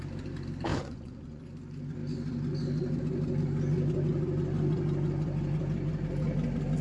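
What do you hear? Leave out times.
Ford Mustang engine running.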